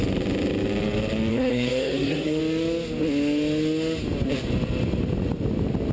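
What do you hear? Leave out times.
KTM 200 EXC supermoto's two-stroke single-cylinder engine running under way, heard from the bike itself. Several times the revs climb and drop back in steps as it pulls up through the gears.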